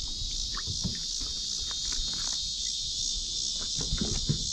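Chorus of insects in the surrounding vegetation, a steady high-pitched shrill drone with a slight even pulsing, with a few faint clicks beneath it.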